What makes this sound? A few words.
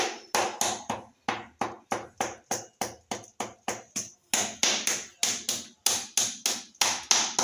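rubber mallet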